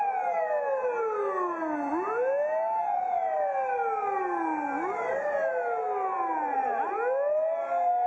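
Several wailing emergency sirens overlap, each sweeping slowly down in pitch and back up about every three seconds.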